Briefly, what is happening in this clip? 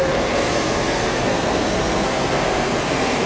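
Steady low hum with a few sharp clicks.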